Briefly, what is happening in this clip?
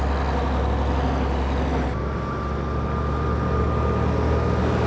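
Diesel engines of Mercedes-Benz MB trac tractors running as the tractors drive past one after another.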